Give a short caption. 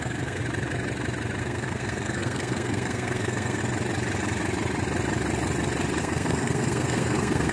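GE-built CC201 diesel-electric locomotive pulling a passenger train away from the platform, its diesel engine running under power and growing steadily louder as it draws near.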